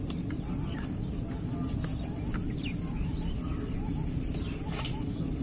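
Scattered bird chirps and calls, one sliding downward in pitch about halfway through, over a steady low background rumble and a thin, steady high-pitched tone.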